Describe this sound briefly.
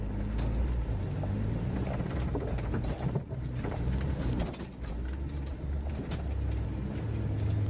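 Off-road 4x4's engine heard from inside the cab, running steadily under load as it drives a snowy lane.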